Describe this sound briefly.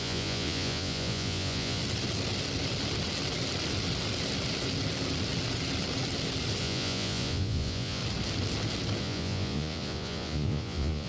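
Heavy rain falling on a moving car, heard from inside the cabin, mixed with tyre hiss on the wet road and engine noise as one loud, steady wash.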